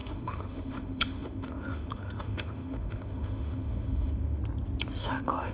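Close-miked chewing of pineapple chunks: soft wet mouth sounds with a few sharp clicks, and a busier, louder spell of chewing about four and a half seconds in.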